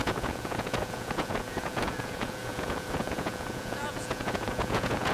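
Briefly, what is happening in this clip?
Motorboat running at speed with a steady engine whine, under the rush of the wake and wind buffeting the microphone.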